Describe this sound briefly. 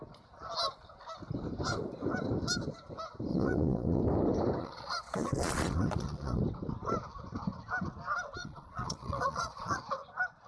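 A large flock of geese on the water honking continuously, many overlapping calls at once.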